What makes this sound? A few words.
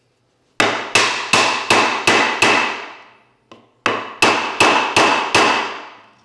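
wood knocking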